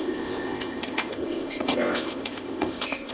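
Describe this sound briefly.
ThyssenKrupp traction elevator car in operation.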